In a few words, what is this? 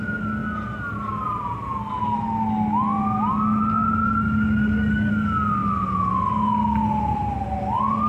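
siren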